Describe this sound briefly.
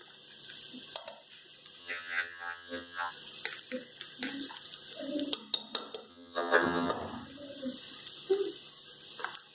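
Crushed garlic sizzling faintly in hot lard in a pressure cooker, with scattered small taps and scrapes as a knife pushes the garlic off a small cup into the pan.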